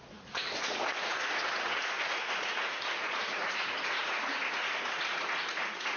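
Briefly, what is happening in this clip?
A quiet hush.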